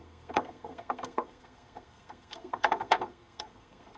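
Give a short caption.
Metal clinks and knocks of a strut fork being worked by hand onto the base of a front shock absorber, in irregular clusters.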